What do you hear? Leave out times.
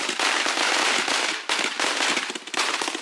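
Fox Fireworks Beast Candle, a 666-shot Roman candle, firing shot after shot in rapid succession: a dense, continuous popping and crackling broken by a few short lulls.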